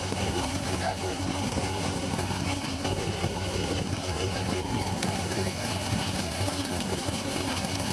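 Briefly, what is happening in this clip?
1985 Oldsmobile Cutlass engine idling steadily, still cold from a start at about 10 degrees, with a fast even pulse.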